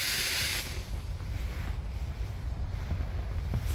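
Model rocket's solid-fuel motor hissing as the rocket climbs away from the pad, the rush fading out within about the first second.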